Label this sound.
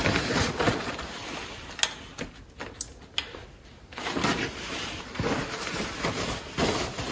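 frying oil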